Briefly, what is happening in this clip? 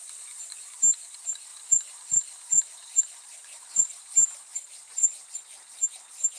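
Filing machine driven by a crank disc on a metal lathe, working in a steady reciprocating rhythm.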